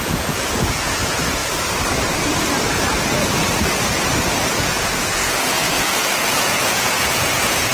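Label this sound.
waterfall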